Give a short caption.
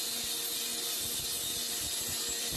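A grinder running continuously: a steady motor hum with grinding noise over it.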